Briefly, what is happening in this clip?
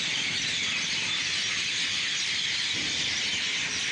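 A large flock of birds calling at once, a dense and steady din of chirps and squeals.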